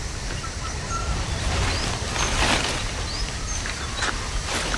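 Tropical forest ambience: scattered short bird chirps over a steady low rumble, with rustling and snapping of twigs and leaves as a crested black macaque pulls at branches to feed. The rustling is loudest about halfway through and again near the end.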